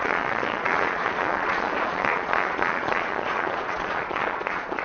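An audience applauding, beginning to fade near the end.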